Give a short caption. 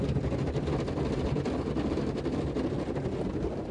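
Cloth strips and brushes of an all-cloth automatic car wash brushing and slapping against the car, heard from inside the cabin, over water spray on the glass and a low rumble.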